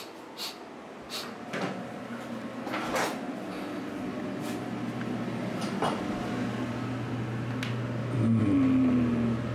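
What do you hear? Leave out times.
Kitchen clatter: a series of sharp knocks and clicks, like cupboard doors and dishes being handled.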